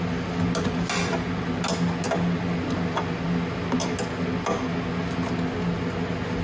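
Irregular sharp metallic clicks and taps, about eight of them, the loudest about a second in, from a hand wrench working the 10 mm nuts that hold a motorcycle's voltage rectifier. A steady low hum runs underneath.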